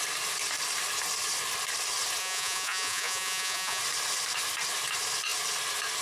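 Onion, carrot and pickled cucumber sizzling steadily as they fry in a multicooker bowl on its frying mode, with scattered light clicks and taps of a plastic spatula scraping tomato paste in.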